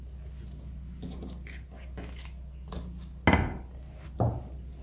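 Wooden rolling pin rolling out a round of malawah dough on a table: soft rubbing strokes, with two short knocks of the pin a little past the middle.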